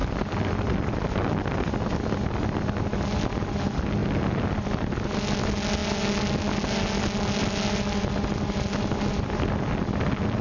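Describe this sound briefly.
Multirotor drone's electric motors and propellers humming steadily, heard from the drone's own camera, with wind rushing over the microphone.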